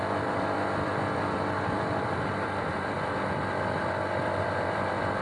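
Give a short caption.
Small motorcycle engine heard from the rider's seat, pulling away with a rising pitch.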